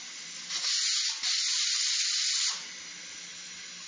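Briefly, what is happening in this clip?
Pressure cooker's valve venting steam.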